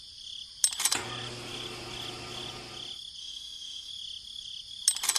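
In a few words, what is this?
electric motor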